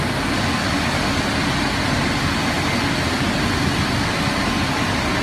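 Steady running noise of an industrial microwave sterilization machine: an even hiss with a low hum and a faint high tone, unchanging throughout.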